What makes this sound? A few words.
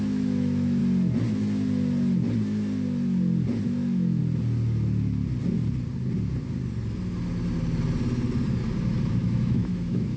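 motorcycle engine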